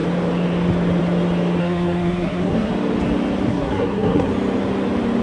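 Steady low mechanical hum, a constant drone that steps up slightly in pitch about halfway through.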